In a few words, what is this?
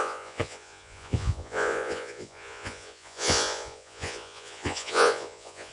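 breathing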